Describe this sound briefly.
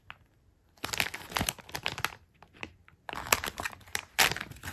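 Clear plastic zip bag crinkling as it is handled with a stack of round vinyl stickers inside. It comes in short spells with brief pauses.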